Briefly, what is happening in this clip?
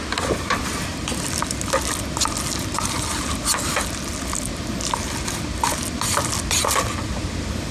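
A spoon stirring and fluffing freshly cooked rice in a metal camping pot, with short, irregular scrapes and taps against the pot.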